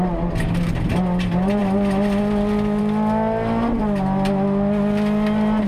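Renault Mégane rally car's engine heard from inside the cabin, running hard at high revs along the stage, with a gear change about four seconds in.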